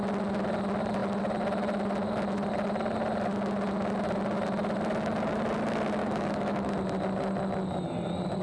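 DJI F550 hexacopter's brushless motors and propellers running steadily in flight, heard from the camera mounted on its frame: a loud, even hum whose pitch drops slightly about seven and a half seconds in.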